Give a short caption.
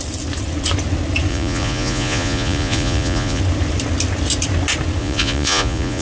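Pork (chicharon bulaklak and pork belly) frying in hot oil.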